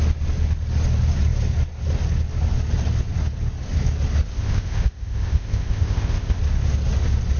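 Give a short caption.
Vehicle engine running steadily under way on a rough dirt road, heard from inside the cabin, a deep hum with road noise and small knocks from bumps.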